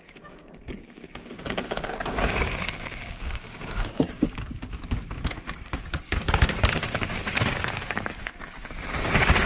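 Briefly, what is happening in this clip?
Mountain bike riding down rock slabs: tyres rolling and scrabbling over the rock.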